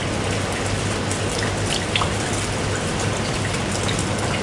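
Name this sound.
rain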